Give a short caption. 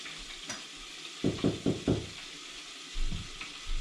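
Hot oil sizzling steadily in a lidded countertop deep fryer.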